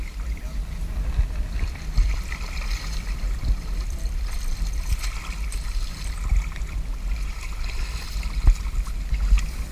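Shallow river water splashing and running around wading legs as a fish is handled in the water, over a steady low rumble of wind on the microphone.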